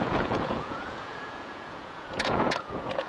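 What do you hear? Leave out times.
Strong storm wind buffeting the microphone in gusts.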